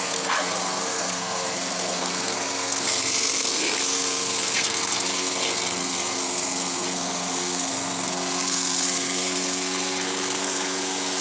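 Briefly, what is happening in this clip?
Walk-behind petrol lawnmower engine running steadily, with a dog barking at it. The barks come a few at a time, often in pairs.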